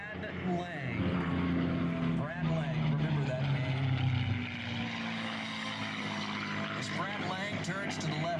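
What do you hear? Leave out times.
Red Tail P-51C Mustang's Merlin V-12 engine running at speed on a close pass.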